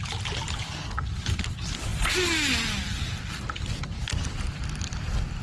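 A fishing rod swishes through a cast with a baitcasting reel. The reel's spool whirs as line pays out, its pitch falling as the spool slows. A single sharp click follows about four seconds in.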